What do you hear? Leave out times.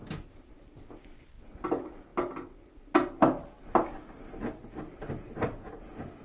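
A hand screwdriver backs screws out of the sheet-metal combustion chamber cover of a wall-hung gas boiler, making scratchy grinding with many small ticks, while the cover is handled.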